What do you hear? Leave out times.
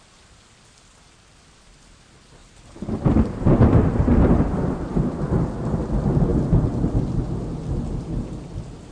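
Thunderstorm.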